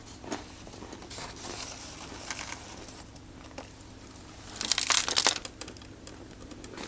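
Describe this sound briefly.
Chunks of baked starch crunching and crumbling between fingers and teeth: a run of small dry crackles.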